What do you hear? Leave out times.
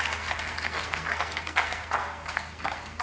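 Audience applauding, many hands clapping at once.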